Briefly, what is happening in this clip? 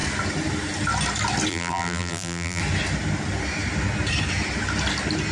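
Soaked rice being scooped by hand from a bowl of water and dropped into a pot of liquid, with water dripping and splashing.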